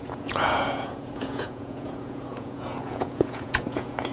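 A person eating quietly: a soft breathy chewing sound about half a second in and a few faint clicks of chopsticks, over a steady low hum of room tone.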